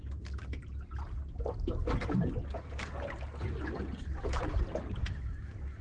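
Sea water lapping and sloshing against the hull of a small outrigger boat, in uneven splashes, over a steady low rumble, with scattered small knocks.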